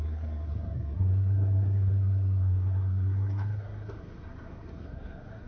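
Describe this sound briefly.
Polaris General side-by-side's engine running on a trail, throttle going on and off.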